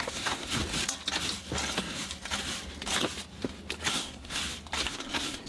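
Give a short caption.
A stiff hand brush sweeping dust and grit off stone, in rapid scratchy strokes.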